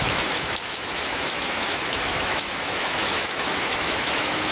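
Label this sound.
rain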